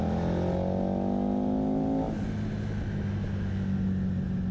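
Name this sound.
motorcycle engine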